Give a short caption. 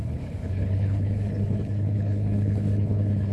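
Boat engine running with a deep, steady hum over a low rumble.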